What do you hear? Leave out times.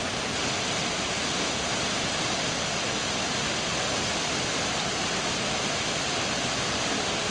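Thi Lo Su waterfall, a large waterfall, pouring into its plunge pool: a steady, even rush of falling and churning water with no breaks.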